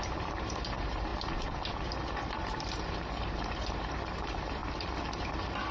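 Batter-coated Oreo cookies deep-frying in hot oil: a steady sizzle dotted with frequent small crackles and pops.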